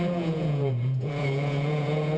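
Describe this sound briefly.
Renault Clio Cup race car's four-cylinder engine at racing revs, heard from the cockpit.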